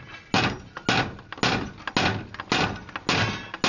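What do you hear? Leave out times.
Hammer striking the hand-forged iron ring handle's fitting on a wooden door to fix it in place.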